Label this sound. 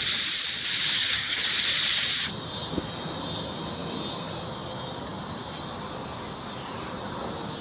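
gas hiss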